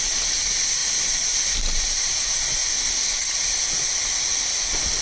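Steady hiss of background noise, with one sharp click about one and a half seconds in from a Ganzo folding knife being handled.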